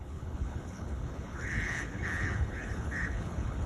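A bird calls in a short series of about four notes, starting about one and a half seconds in, over a steady low rumble.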